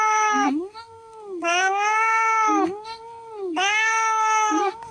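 Domestic cat meowing loudly in three long, drawn-out calls of about a second each, with shorter, softer calls between them.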